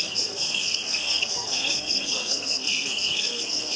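Loud chorus of summer insects chirring with a fast, even pulsing rhythm, over a faint murmur of a walking crowd.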